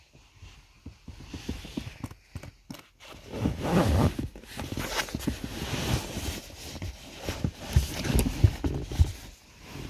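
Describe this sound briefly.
Black nylon puffer winter boot being unzipped and pulled off.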